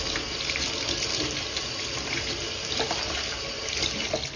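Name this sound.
water tap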